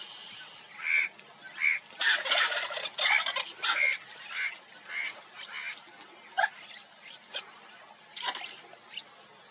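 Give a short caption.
Harsh bird calls: short single calls scattered through.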